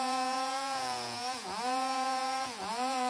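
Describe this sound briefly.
Two-stroke chainsaw crosscutting a large log, engine running at high revs.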